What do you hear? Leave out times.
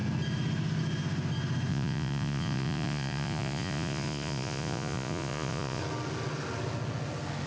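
CP Rail double-stack container freight train passing.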